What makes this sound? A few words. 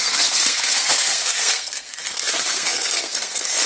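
piping bag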